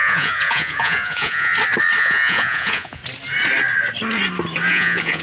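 Several cats mewing and yowling over and over, calls overlapping. Sharp knocks of a machete chopping fish on a wooden block come through now and then.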